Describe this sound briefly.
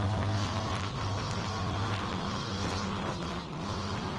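Gas string trimmer running steadily while cutting grass along the edge of a gravel path.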